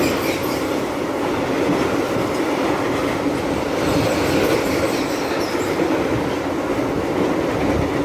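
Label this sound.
freight train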